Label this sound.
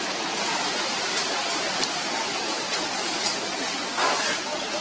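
ambient noise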